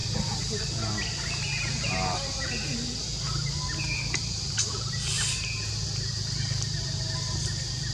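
Outdoor ambience: a steady high-pitched insect drone over a low hum, with a few sharp clicks scattered through it.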